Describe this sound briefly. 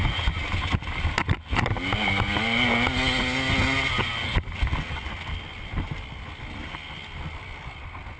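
KTM dirt bike engine revving up and down as the bike rides a rough trail.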